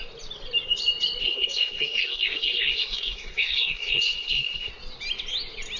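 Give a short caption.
Several birds chirping and calling in a busy, overlapping chorus.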